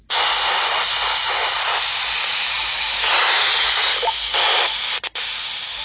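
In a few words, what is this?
walkie-talkie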